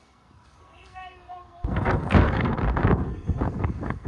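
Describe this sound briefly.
A person's voice calling faintly at a distance.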